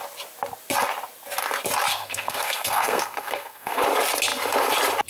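Hands mixing spice-coated raw quails in a large stainless steel bowl: irregular squishing and rubbing of the meat, with many quick knocks and clinks against the bowl's metal.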